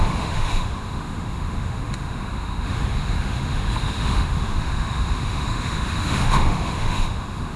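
Surf washing in over a rocky shore, with wind buffeting the microphone. Two louder wave surges stand out, one at the start and another about six seconds in.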